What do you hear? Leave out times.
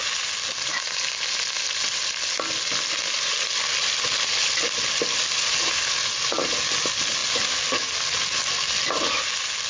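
Sliced onions, green chillies and curry leaves frying in hot oil in an aluminium pot with a steady sizzle.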